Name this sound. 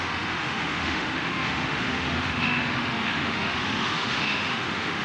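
steam locomotive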